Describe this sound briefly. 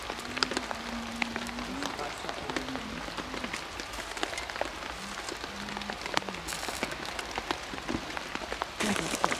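Steady rain falling on open umbrellas, with many separate drop taps.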